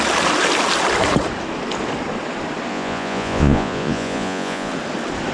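Small rocky mountain creek rushing steadily over stones in a riffle, dropping a little in level about one and a half seconds in. A few dull thumps break through it, the loudest about three and a half seconds in.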